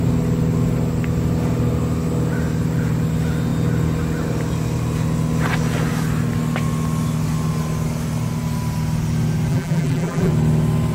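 Steady low hum of a car engine idling close by, with two sharp clicks about halfway through.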